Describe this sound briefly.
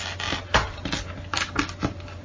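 Small plastic LEGO pieces clicking against each other and the tabletop as they are picked out of a loose pile: light, irregular clicks.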